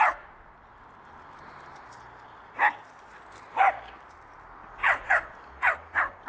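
Jack Russell terrier barking at a cat in short, sharp barks: a few spaced out at first, then a quick run of five near the end.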